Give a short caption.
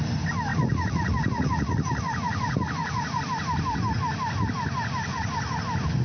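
Sunshine 1100 combine harvester running as it harvests wheat: a steady, loud engine and machinery din.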